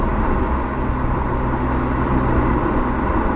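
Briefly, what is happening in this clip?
Mercedes CLA45 AMG driving along a road, with a steady engine hum under road and tyre noise. The engine's tone changes abruptly a few times.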